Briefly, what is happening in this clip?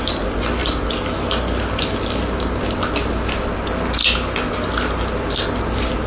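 A person biting into and chewing a sauce-dipped White Castle slider. Soft wet mouth clicks and smacks are scattered through the chewing, over a low steady hum.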